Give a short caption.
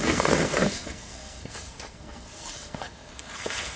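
Handling noise from plastic car-interior trim: rustling and scraping.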